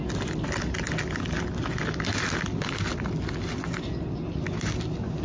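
A plastic chip bag being handled and crinkled, a few scattered crackles with a short cluster about halfway, over a steady low rumble.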